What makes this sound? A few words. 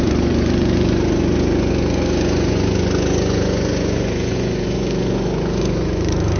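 boat engine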